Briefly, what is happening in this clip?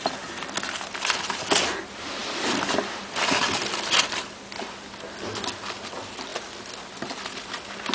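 Pet rats eating spaghetti from a plate.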